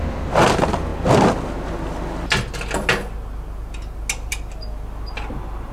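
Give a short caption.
Wet laundry being loaded into a self-service laundromat tumble dryer and its metal door shut: a series of separate knocks and clicks.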